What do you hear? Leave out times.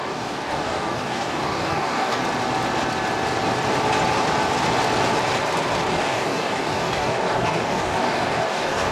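Riecam RBM 230 self-propelled sugar beet harvester at work, its 9.5-litre air-cooled six-cylinder Deutz engine and harvesting machinery running loud and steady with a whine.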